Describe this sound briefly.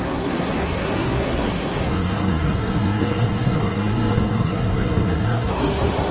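Ocean surf breaking and washing up the beach, a steady rushing noise that swells and eases as waves come in, with wind rumbling on the microphone.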